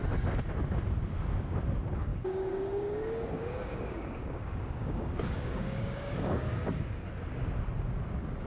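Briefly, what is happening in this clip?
Steady riding noise on a Razor MX500 electric dirt bike: wind rushing over the microphone together with road and traffic noise. Faint whines glide up and down in pitch now and then.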